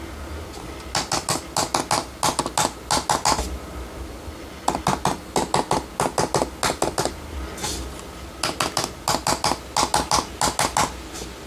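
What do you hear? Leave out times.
Typing on a MacBook Pro's butterfly-switch keyboard.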